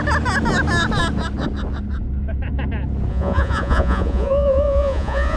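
Sea-Doo jet ski engine running at low speed, a steady low hum, with water washing along the hull and voices calling out over it.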